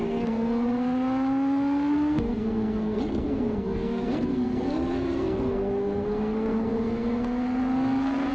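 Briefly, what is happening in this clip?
Kawasaki ZX-10R's inline-four engine pulling hard under acceleration.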